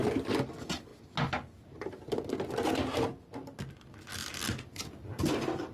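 Pokémon card packaging and the tin's contents being handled: irregular rustling and clattering with several sharp clicks and knocks.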